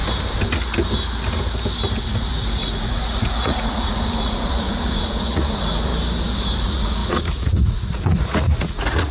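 Scattered clicks and knocks of hands working on battery terminals and charger leads, over a steady high-pitched rippling hiss that cuts off about six and a half seconds in and a low hum.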